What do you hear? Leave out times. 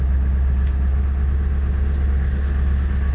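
Steady low drone of a Ford 7.3 L diesel truck's engine and road noise, heard from inside the cab while driving slowly, with a few faint light ticks.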